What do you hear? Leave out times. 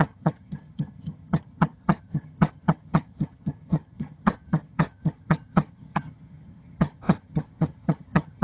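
Cleaver chopping raw pork into mince on a wooden chopping block.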